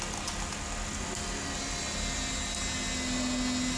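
Steady mechanical hum and hiss, with a few faint clicks and a low steady tone that swells near the end.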